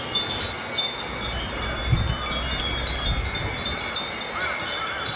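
Many Japanese fūrin wind bells tinkling in the breeze: a steady stream of high, overlapping rings.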